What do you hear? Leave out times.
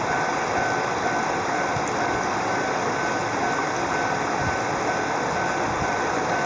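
A machine running steadily: an even mechanical hum with a constant whine that does not change.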